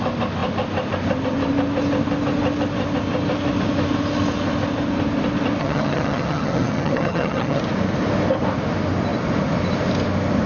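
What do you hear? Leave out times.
Heavy hydraulic excavators digging at a foundation, led by a Cat 385BL: big diesel engines running steadily under load with a constant drone.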